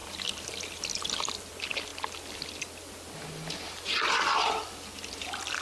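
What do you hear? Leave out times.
Fried beef tripe being scooped out of a kazan with a ladle: scattered short scrapes and wet shuffling with a few clicks, over a steady low hum.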